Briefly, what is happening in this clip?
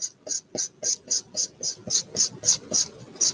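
Felt-tip marker scribbling fast on a paper coffee filter.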